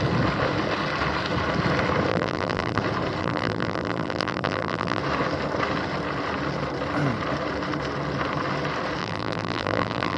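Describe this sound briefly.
Bicycle rolling along a dirt and gravel path, heard from a camera mounted on the handlebar stem.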